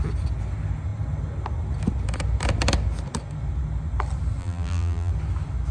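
Light clicks and taps from handling parts of an electric kick scooter during unboxing, over a steady low hum. The clicks cluster in the middle, with a few more near the end.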